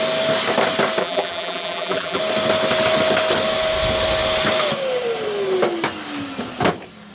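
Contempo G020-18 1800 W cyclonic bagless vacuum's motor running with a steady whine, then switched off about four and a half seconds in, its pitch falling as the motor spins down. Scattered clicks and knocks throughout, with one sharp knock near the end.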